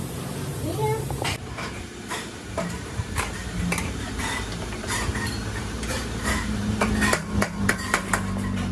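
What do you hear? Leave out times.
Clear plastic bags crinkling and rustling as red plastic tricycle parts are slid into them.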